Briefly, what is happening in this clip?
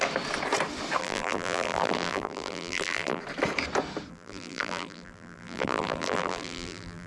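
Irregular clusters of sharp clicks and knocks of hard objects, with short pauses between the clusters.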